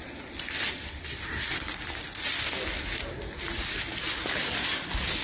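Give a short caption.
Footsteps rustling and crunching through grass and debris, with wind rumbling on the phone microphone.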